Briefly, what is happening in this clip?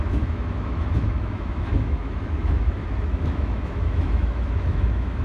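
Freight train's open box wagons rolling past at close range: a steady low rumble of wheels on rail.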